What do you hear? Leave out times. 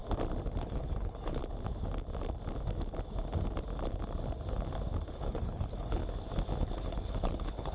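Steady wind rumble on the microphone of an action camera riding on a road bike, mixed with tyre noise on wet tarmac.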